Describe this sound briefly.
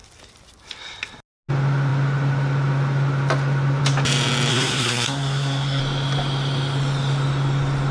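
Welding machine humming steadily, with three short bursts of hissing arc noise as tack welds join a steel cylinder to the square-tube die.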